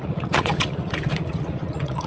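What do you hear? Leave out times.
Small boat engine running steadily with a fast low chug, over water washing along the hull of a wooden outrigger boat. A few sharp knocks come from handling gear on board.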